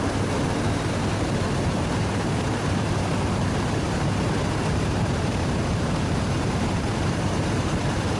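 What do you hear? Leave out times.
Steady wind rush on the microphone of a 2014 Harley-Davidson Fat Boy Lo cruising at constant highway speed, with the bike's V-twin engine running evenly as a low drone underneath.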